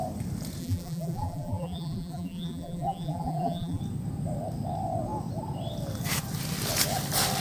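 Spotted doves cooing over and over in short repeated phrases. A few brief higher chirps come through in the middle, and a couple of sharp rustles or knocks sound near the end.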